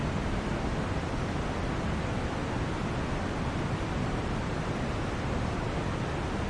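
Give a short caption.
Steady white-noise masking sound for tinnitus relief: an even, unchanging rushing hiss, fuller in the lows than the highs.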